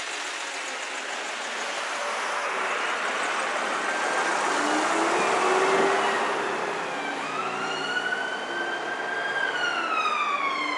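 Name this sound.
bus engine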